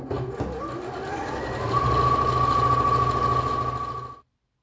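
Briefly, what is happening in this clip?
Electric sewing machine stitching a seam in two runs.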